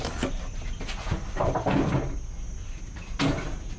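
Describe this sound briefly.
Handling noise on a wooden workbench: a series of separate knocks and thuds with some rustling as a cardboard box and packed accessories are moved.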